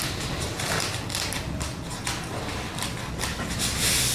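Cut paper rustling and scraping as hands press and slide layered paper pieces into place on the picture, in a few short irregular rustles with a longer one about three and a half seconds in.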